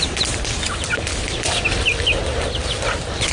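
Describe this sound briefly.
Small flock of chickens foraging, clucking softly.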